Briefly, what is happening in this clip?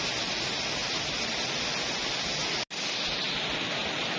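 Very heavy rain pouring down steadily, an even, unbroken hiss.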